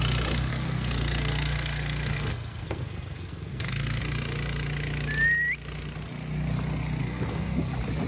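Long-tail mud motor on a small flat-bottom boat running, a low steady engine drone that dips briefly a couple of times. A short rising chirp sounds about five and a half seconds in.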